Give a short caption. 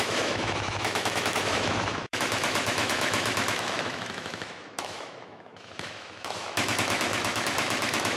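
Full-automatic machine-gun fire: several long, rapid bursts separated by short pauses.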